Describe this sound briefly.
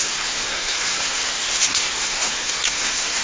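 Reformed gym chalk blocks crumbled and crushed by hand over a bowl of loose powder: a steady hiss of powder sifting through the fingers, with scattered sharp crunches as chunks break.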